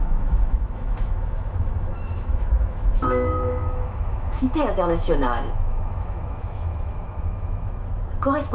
Agn s at work//RadioFreeRobots